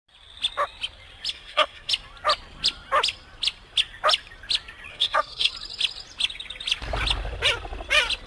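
Teal ducks calling: a quick run of sharp, steeply falling whistled calls, about two a second, growing busier with a low rumble underneath from about six and a half seconds in.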